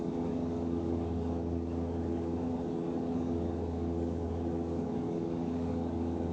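Cabin drone of an Antonov An-24's twin turboprop engines and propellers: a steady hum of several low tones that pulse rhythmically over a rushing noise.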